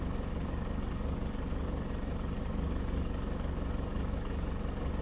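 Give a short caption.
Off-road 4x4's engine running steadily at low, even revs, a constant low hum with no change in pitch.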